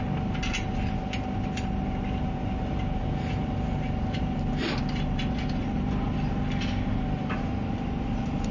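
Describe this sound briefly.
A steady machine hum with a constant whine, and now and then a sharp metal click or clink as bolts and parts are fitted to a steel stand frame.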